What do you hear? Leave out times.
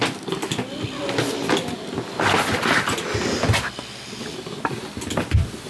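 An English bulldog puppy mouthing and gnawing the plastic base of an office chair, heard as scattered clicks and knocks.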